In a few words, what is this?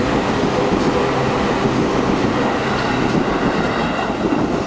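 train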